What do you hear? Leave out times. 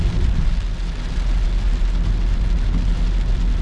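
Heavy rain falling on a moving car's windshield and roof, heard from inside the cabin as a steady hiss over the low, even rumble of the car driving on the wet road.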